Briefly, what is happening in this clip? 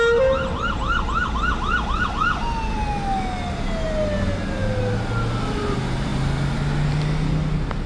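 SCDF ambulance's siren yelping with rapid, repeated sweeps.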